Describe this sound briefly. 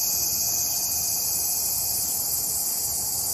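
Steady, unbroken high-pitched insect chorus.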